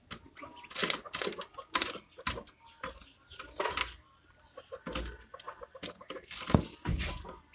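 Two quails pecking at a locust on wooden boards: a run of faint, irregular pecks and scuffles, with soft clucking.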